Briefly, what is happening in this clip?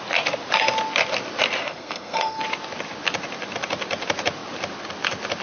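Keys of an MSI CX640 laptop keyboard being pressed one at a time by a finger.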